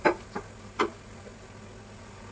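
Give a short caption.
Spatula stirring and scraping sliced onions in a frying pan: a handful of separate scrapes and taps.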